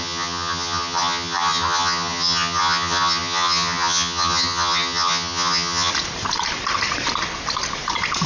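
Greyhound eating from a cup held by hand: faint, irregular chewing with small wet clicks, a few a second.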